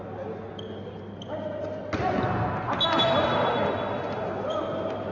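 A referee's whistle blowing one long blast a little after halfway, shortly after a loud thud of the handball, with players' voices shouting in an indoor sports hall.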